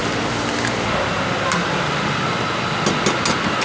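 Steady hum of a busy night-market stall with faint voices, broken by a few sharp clinks of stainless-steel ingredient cups being handled: one a little under two seconds in and a quick cluster about three seconds in.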